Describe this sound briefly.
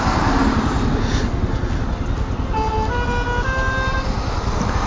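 Steady low rumble of wind and engine while riding a motorcycle.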